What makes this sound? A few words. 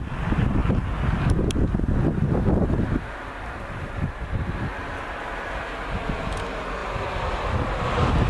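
wind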